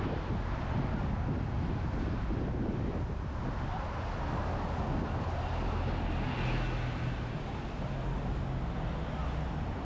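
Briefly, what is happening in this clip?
Busy city road traffic: a steady mix of engine rumble and tyre noise from passing vehicles.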